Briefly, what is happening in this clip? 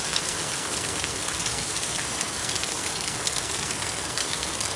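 Heavy rain pouring onto wet asphalt pavement, a steady, even hiss of countless drops hitting the hard surface.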